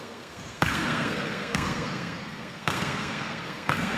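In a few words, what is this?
basketball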